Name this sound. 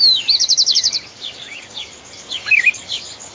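animal calls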